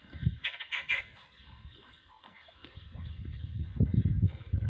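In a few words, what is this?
bird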